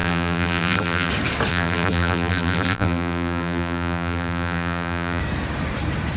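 Steady outdoor background noise with a run of light ticks and clicks over the first three seconds that cuts off abruptly, then a single brief high chirp about five seconds in.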